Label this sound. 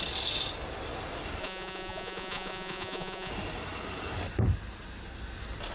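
person moving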